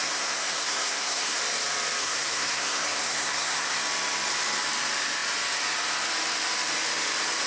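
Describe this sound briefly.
Robot vacuum cleaner running: a steady whir from its motor and suction fan, with a few faint steady tones in it.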